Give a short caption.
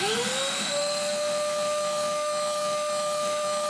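Wet/dry shop vacuum motor switched on, quickly spinning up to a steady high whine with a rush of air from its bare exhaust port.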